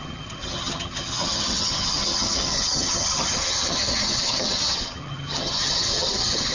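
LEGO train motor running as a remote-controlled LEGO locomotive moves along plastic track: a steady high whirr that starts about half a second in, stops briefly a little past halfway, then runs again until near the end. There is a single click just before the break.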